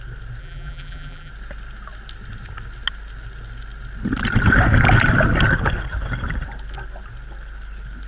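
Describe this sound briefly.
A scuba diver breathing through a regulator underwater.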